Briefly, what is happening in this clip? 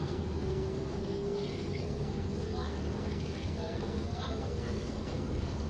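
Inside a 2007 New Flyer D40LFR diesel city bus under way: steady engine drone and road noise.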